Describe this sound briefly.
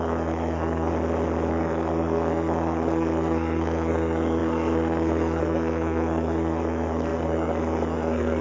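Cessna 172's piston engine and propeller droning steadily in flight, heard inside the cabin.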